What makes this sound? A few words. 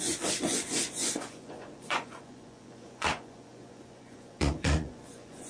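rolling pin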